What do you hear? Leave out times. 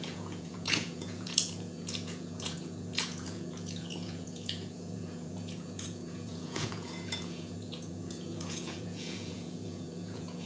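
A man eating french fries with a fork from a bowl: chewing, with the fork clicking against the bowl now and then.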